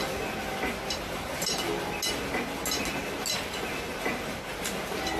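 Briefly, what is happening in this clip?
A metal fork and spoon clinking against a ceramic plate during a meal: about seven short, sharp clinks at uneven intervals.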